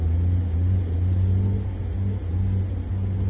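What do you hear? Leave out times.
Car engine heard from inside the cabin, a steady low drone whose pitch shifts up and down as the car works through deep snow.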